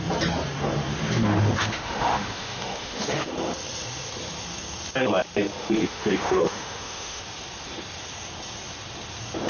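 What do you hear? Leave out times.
Gas torch flame hissing steadily as it heats a steel bar clamped in a vise.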